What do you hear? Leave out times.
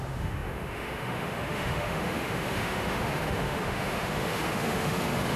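Surf breaking and washing up on a sandy beach: a steady, swelling rush of wave noise, with wind buffeting the microphone.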